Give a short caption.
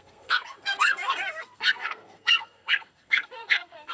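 Chihuahua yapping.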